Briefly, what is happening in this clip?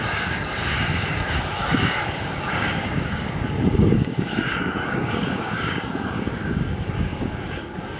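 Aero L-39 Albatros jet trainer's single turbofan engine running as the jet rolls along the runway after touchdown: a steady rushing jet noise.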